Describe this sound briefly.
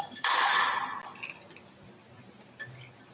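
Metal thurible (censer) clinking on its chains.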